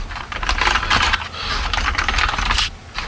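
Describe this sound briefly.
Irregular small clicks and taps of hard plastic as the Radiomaster Boxer radio controller's case is handled and probed with a small screwdriver during disassembly.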